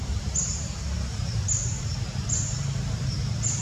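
A small bird repeats a short, high-pitched two-note chirp about once a second, the second note lower than the first. Under it runs a steady low rumble.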